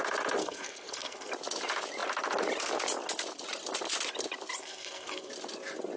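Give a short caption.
Pneumatic nail gun shots and knocks of lap siding boards being nailed up, some singly and some in quick runs.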